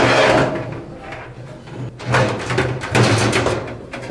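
Sheet-metal dryer drum being handled and set onto its rear rollers: a knock with a rubbing scrape at the start, then a few shorter knocks and scrapes about two, three and four seconds in.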